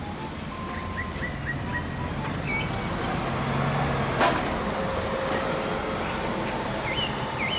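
Street traffic: a double-decker city bus driving past, its engine and tyre noise over steady road noise, with one sharp knock about halfway through. A few short high chirps come through early on and near the end.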